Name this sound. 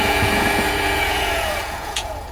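milling machine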